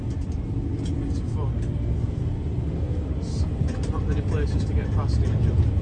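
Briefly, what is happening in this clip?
Vehicle engine and road rumble heard from inside the cab while driving slowly along a narrow, winding lane.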